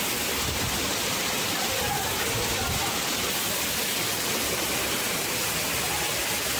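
A steady, even rushing noise, like heavy rain or running water, with no clear rhythm or separate impacts.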